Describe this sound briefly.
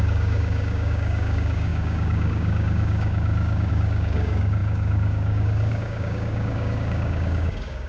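A tractor's diesel engine runs throughout, its loudness swelling and easing a few times.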